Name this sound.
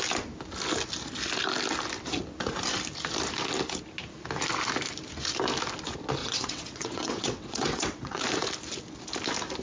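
chips in slime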